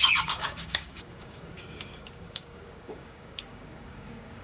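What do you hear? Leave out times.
A toothbrush scrubbing plastic and metal fan parts in a basin of soapy water, with quick rubbing strokes and short wet bursts scattered throughout.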